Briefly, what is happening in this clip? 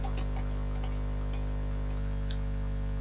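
A few faint, scattered keystrokes on a computer keyboard over a steady low electrical hum.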